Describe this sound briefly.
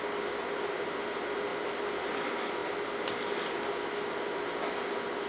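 Steady room tone: an even hiss with a faint high whine and a low hum.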